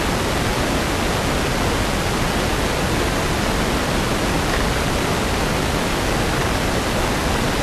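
Steady, even hiss of background noise with no distinct events.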